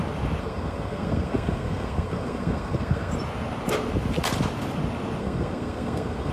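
Two sharp knocks about half a second apart, a little past halfway, in an outdoor batting cage, over a steady background hiss.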